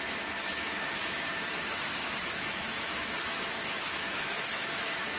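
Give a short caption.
Fully automatic horizontal hydraulic waste paper baler running, a steady machine hum with several whining tones.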